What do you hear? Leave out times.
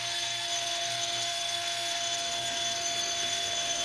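Power drill running steadily at full speed with a constant whine, spinning a card stock disc on its Phillips screwdriver bit.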